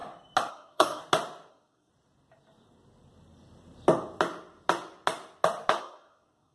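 Claw hammer driving nails into pallet wood, a side board being nailed on: five sharp blows in quick succession, a pause of about two seconds, then six more.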